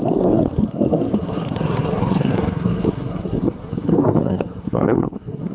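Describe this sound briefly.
Honda Super Cub's small single-cylinder four-stroke engine running at low speed, its note rising and falling, with scattered sharp knocks through the ride.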